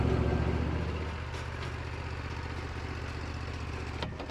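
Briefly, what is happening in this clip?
Wood-Mizer LT40 band sawmill sawing a cherry log: the band blade hisses through the wood over the steady sawmill engine.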